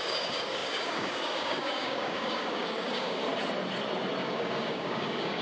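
Cessna Citation M2 business jet's twin Williams FJ44 turbofans running at takeoff power as it climbs away. It is a steady, loud jet noise with a thin high whine that slowly drops in pitch.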